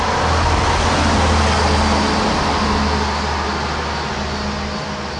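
A vehicle passing: road noise swelling to a peak about one and a half seconds in and then fading, over a steady low hum, with crickets chirping faintly in the background.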